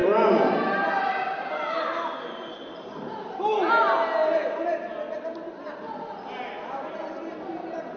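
Several voices shouting and calling out in a large hall, loudest in the first two seconds and again about four seconds in, with quieter chatter between.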